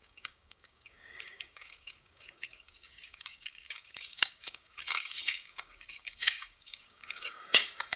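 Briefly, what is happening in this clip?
Blue wrapping being peeled and unwrapped by hand from a padlock key.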